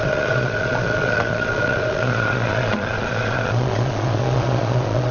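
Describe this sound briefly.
Steady mechanical hum of kitchen machinery.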